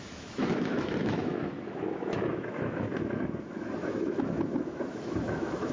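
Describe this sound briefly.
Thunder rumbling and slowly dying away over steady rain.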